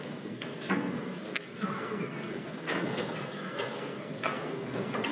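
Audience murmuring and shifting about in a large hall, with scattered knocks and bumps.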